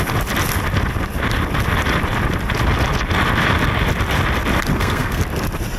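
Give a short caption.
Blizzard wind gusting against the microphone: a dense, uneven low rumble of buffeting with a hiss of blowing snow above it.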